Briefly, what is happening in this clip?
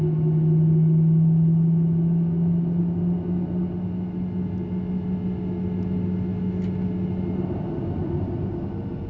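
Boeing 737-800's CFM56-7B jet engines and airframe, heard from inside the cabin over the wing as the airliner taxis on the runway.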